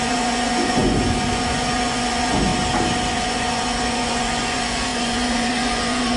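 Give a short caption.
Cargo ship's hatch-cover machinery running with a steady hum, a constant low drone with a fainter higher tone over a wash of noise, as the hatch covers open by themselves.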